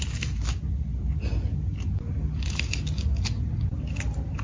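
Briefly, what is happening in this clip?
A kitten crunching and chewing a small whole fish: irregular crisp crunches, sometimes several in quick succession, over a low rumble.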